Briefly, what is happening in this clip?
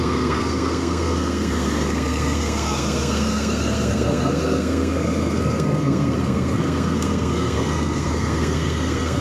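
JCB crawler excavator's diesel engine running steadily as the machine works its bucket through brush and small trees, with occasional faint cracks of breaking branches.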